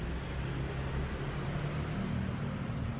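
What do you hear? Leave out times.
Steady low engine rumble of background road traffic, with no distinct events standing out.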